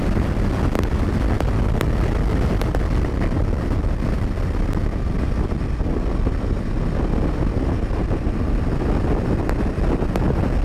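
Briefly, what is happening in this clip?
Moto Guzzi V85 TT's air-cooled transverse V-twin pulling under acceleration through the gears while riding, mixed with steady wind rush over the microphone.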